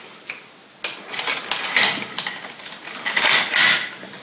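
Metal clicks and clatter of an MG42-pattern machine gun being loaded: the cartridge belt is handled into the feed. There are scattered light clicks, a few louder strokes, and one sharp metal clack near the end, the loudest sound.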